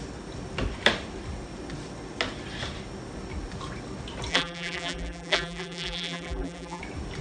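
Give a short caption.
A spatula stirring mead must (honey water and cherries) in a plastic bucket: scattered light knocks and scrapes against the bucket.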